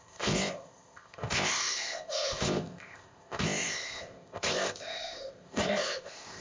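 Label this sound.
thuds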